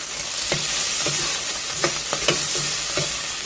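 Chopped onion, ginger, garlic and chili sizzling in hot oil in a stainless steel pot while being sautéed, with a utensil scraping and knocking against the pot as the mix is stirred, about two knocks a second.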